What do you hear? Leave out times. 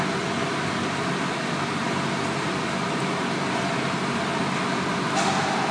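Racquetball being struck during a rally on an enclosed court: a handful of sharp cracks of ball off racquet and walls, spread out, each with a short echo.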